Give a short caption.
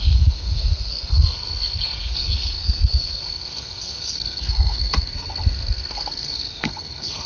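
Insects trilling in a steady high drone that pulses in places, with a few brief bird chirps. Low rumbling bumps come and go.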